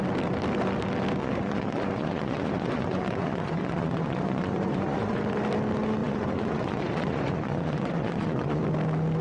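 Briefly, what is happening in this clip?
Snowmobile engine running at speed, its pitch climbing and dropping several times with the throttle, over a steady rushing noise.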